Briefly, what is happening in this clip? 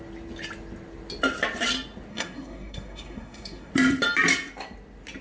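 Metal kitchen utensils and pots clinking and knocking: a dozen or so irregular sharp clinks, a few of them ringing on briefly.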